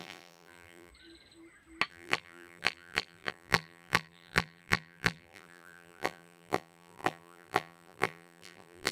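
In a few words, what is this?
chopping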